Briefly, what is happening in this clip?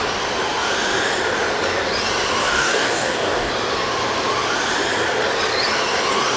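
1/10-scale RC racing trucks running laps, their motors whining and rising in pitch again and again as they accelerate, over a steady noise of several trucks on the track.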